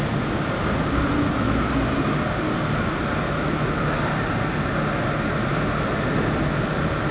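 Steady background din of a livestock auction barn: an even rush of noise with a faint low hum underneath, and no single event standing out.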